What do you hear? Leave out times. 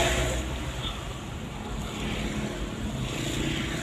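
Vehicle engine and road noise heard from inside the cab while creeping along in slow traffic, a steady low rumble with a few brief swells of hiss from tyres on the wet road.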